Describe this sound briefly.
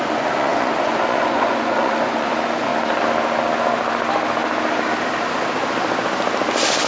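Street traffic.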